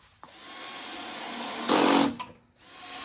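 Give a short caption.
Power drill driving wood screws, four in turn. Each run gets steadily louder and ends in a short loud burst as the screw seats.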